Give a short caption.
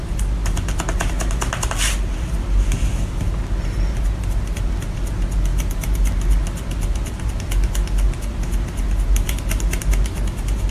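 Cosmetic sponge dabbed quickly and firmly onto a stencil laid on a wooden board: a steady run of soft rapid taps.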